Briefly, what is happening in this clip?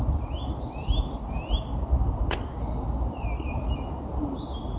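Golf iron striking the ball on a short chip shot.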